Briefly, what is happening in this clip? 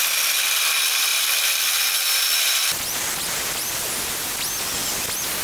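Angle grinder with a cutting disc cutting steel plate.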